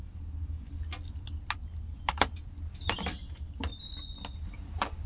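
A ration-pack chocolate bar's wrapper being torn open and handled: quiet, scattered crinkles and clicks, with a few sharper snaps around the middle.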